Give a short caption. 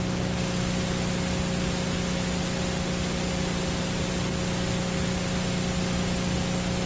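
Steady hiss with a low electrical hum and nothing else: the empty sound track of a transferred silent film.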